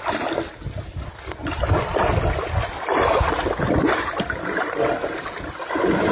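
A baby elephant splashing and thrashing in shallow river water, slapping the water with its trunk: irregular splashes and sloshing, the loudest about four seconds in.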